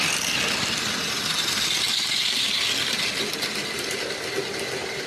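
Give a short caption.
Battery-powered Plarail toy Shinkansen trains running on plastic track: a steady small-motor whir with wheels rattling over the track joints.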